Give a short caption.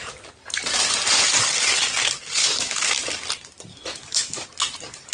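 A man eating noodles and chicken lollipop with his fingers, heard close up.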